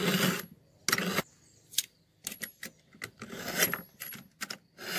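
A steel knife blade drawn again and again through a pull-through knife sharpener: about five rasping metal-on-metal strokes with short pauses between, sharpening the edge.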